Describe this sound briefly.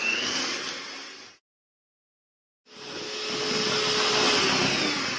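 Electric hand mixer whirring as it beats eggs with sugar for a sponge batter, in two runs.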